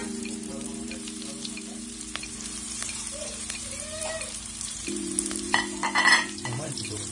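Onion rings deep-frying in a wok of hot oil, sizzling steadily over a steady low hum. From about five and a half seconds in, a utensil clicks against the rings and pan several times as they are turned.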